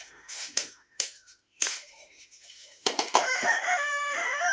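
A rooster crows once, a long crow starting about three seconds in, and it is the loudest sound here. Before it come a few sharp clicks as the multimeter test probes are handled.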